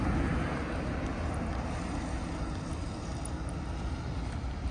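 Road traffic noise: a car driving past on the street, its sound easing away slowly.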